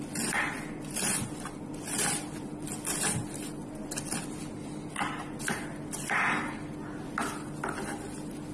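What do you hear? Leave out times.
Kitchen knife chopping red onion on a wooden cutting board: sharp, irregular knocks.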